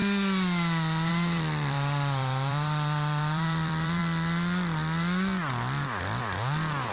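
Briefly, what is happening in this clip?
Echo CS-2511TES top-handle two-stroke chainsaw revving up and down several times and cutting through the trunk, its pitch wavering under load. Between cuts it drops back to a steady lower speed.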